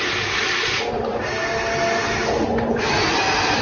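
Small electric motors and plastic gearboxes of a Huina radio-controlled excavator whirring and grinding in spurts as the boom is raised, with two brief pauses.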